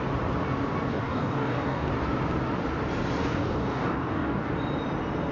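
Steady traffic noise from a busy multi-lane highway, many vehicles passing at speed.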